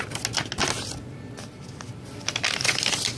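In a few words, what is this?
paper pages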